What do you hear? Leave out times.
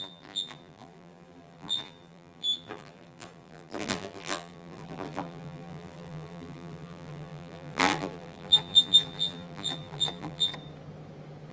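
Honeywell Vista alarm keypad's built-in sounder giving a steady high alarm tone that grows louder.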